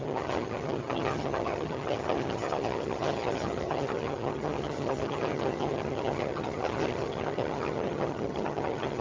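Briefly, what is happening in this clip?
Passenger railcar rolling along the track, heard from on board: a steady rumble of wheels on rail with dense clicking and clacking.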